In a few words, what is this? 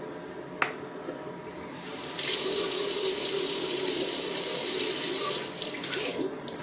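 water tap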